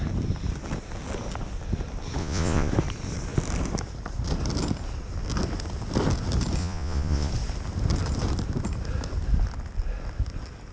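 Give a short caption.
Wind rushing over the camera microphone of a skier descending through off-piste powder, with the skis sliding and scraping through the snow.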